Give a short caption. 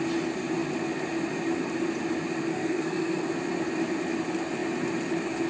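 Steady cabin noise of a Boeing 747 taxiing on the ground, its engines at low power: a constant drone with a strong steady hum, unchanging throughout.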